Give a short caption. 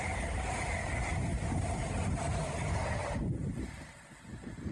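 LNER Azuma high-speed train passing through the station: the rush of wheels and air builds as it approaches and is loud as the carriages go by.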